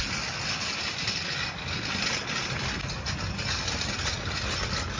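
Metal shopping cart rolling over parking-lot asphalt, its wheels and wire basket rattling steadily.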